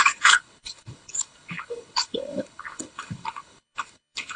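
Computer keyboard keys being pressed one at a time: light, irregular clicks, with two louder clacks near the start.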